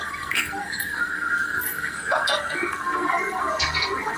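A few scattered light clicks and taps, the kind made when stainless steel chair parts and fittings are handled during assembly, over a faint background.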